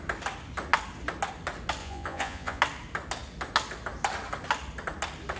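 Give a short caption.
Table-tennis rally.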